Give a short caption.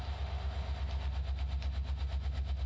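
Alaska Railroad diesel-electric locomotive pulling out, its deep engine rumble growing steadily louder as it approaches.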